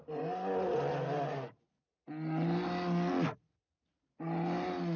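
Zebra calling: three long, loud braying calls, each a second or more, with short pauses between them.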